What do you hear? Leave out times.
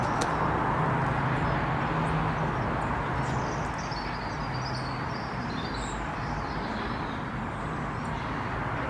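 Small birds chirping on and off over a steady outdoor background hum.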